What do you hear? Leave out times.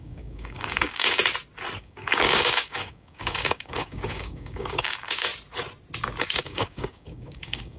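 Thick white foam-bead slime being stretched, squeezed and pressed by hand, giving irregular crunches and crackles as the beads pop and the slime folds.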